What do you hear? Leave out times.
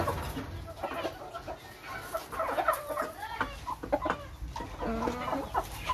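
Chickens, a gamecock rooster and hens, clucking in a steady run of short calls.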